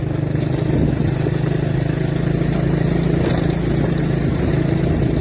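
ATV engine running at a steady pace as the quad is ridden along a gravel track.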